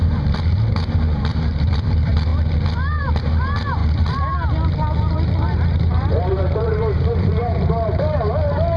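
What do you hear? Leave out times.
Engines of battered compact demolition-derby cars running steadily.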